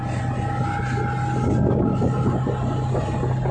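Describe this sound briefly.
Outboard motor of a towing speedboat running steadily at speed, a constant hum, with water rushing and splashing in the wake.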